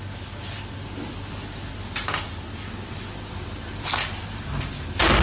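Cotton padding and plaster splint material being handled on a table, with a couple of light knocks and then one loud, sharp thump near the end, over a steady low hum.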